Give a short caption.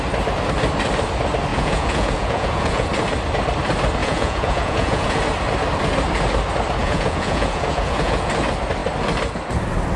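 Parcel express train of blue ICF high-capacity parcel vans behind an electric locomotive running past at speed, a steady rumble with the wheels clattering rhythmically over the rails.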